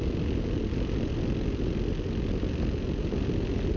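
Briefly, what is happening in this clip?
Small high-wing airplane's engine and propeller running steadily in flight, mixed with heavy wind rush over the outside-mounted camera.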